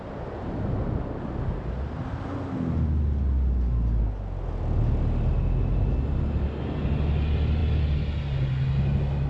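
Toyota FJ Cruiser's V6 engine pulling through soft beach sand, growing louder as the SUV drives up to and past, its note climbing near the end.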